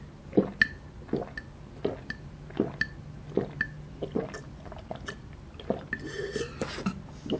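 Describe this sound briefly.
A person gulping a drink down from a glass jar in one long go.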